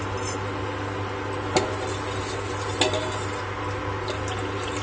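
A steel ladle stirring milk in a stainless steel pot, clinking sharply against the pot a few times, over a steady low hum.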